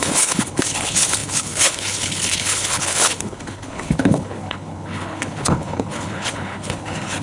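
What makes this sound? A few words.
plastic wrap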